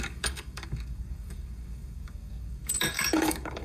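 Progressive reloading press being worked: a few light clicks as the handle strokes, then a cluster of sharp metallic clicks and clinks about three seconds in as the shell plate and a .223 brass case are handled by hand.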